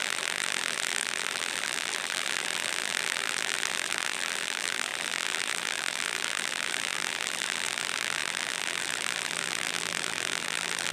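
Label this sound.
rain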